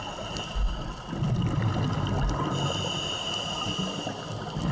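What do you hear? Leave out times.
Scuba diver breathing through a regulator underwater.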